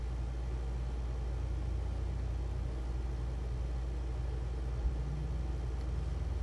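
Steady low hum of background noise with no distinct sounds; the soldering itself is not heard.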